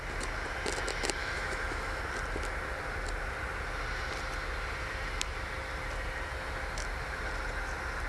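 Construction site ambience: a steady low rumble of outdoor noise with a few sharp clicks and a faint steady hum through the middle.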